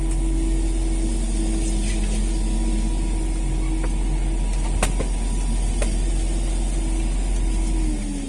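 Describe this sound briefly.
Fishing boat's engine running steadily during longline hauling.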